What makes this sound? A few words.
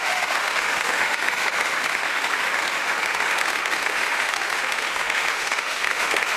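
applause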